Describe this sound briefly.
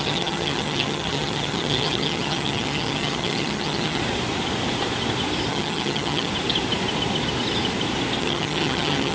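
Outdoor bush ambience: a steady background hiss with faint, high chirps, short trills and brief whistles of small birds scattered through it.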